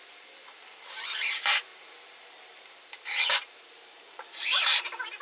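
Cordless drill boring into pressure-treated pine decking boards: four short grinding runs, each building up and then stopping sharply.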